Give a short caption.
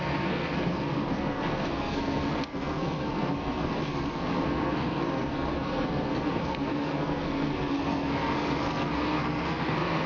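Scania K93CRB bus's 9-litre six-cylinder diesel engine and drivetrain heard from inside the passenger saloon while the bus is under way.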